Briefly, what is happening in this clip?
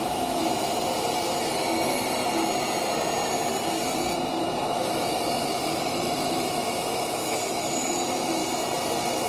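Bandsaw running steadily with its blade cutting through a thick walnut board.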